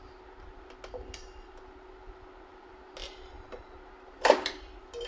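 Scattered small clicks and knocks of a screwdriver working on the plastic housing of an Epson ink-tank printer, with a louder knock about four and a half seconds in and a quick cluster of clicks near the end, over a faint steady hum.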